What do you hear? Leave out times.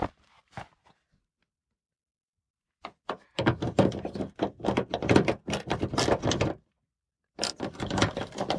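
Hand socket ratchet clicking as it turns a fender bolt out, in two long runs of rapid clicks after a few separate knocks of the tool being fitted.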